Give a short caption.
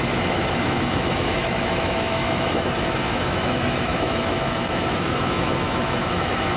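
Homemade wet lapidary polisher running.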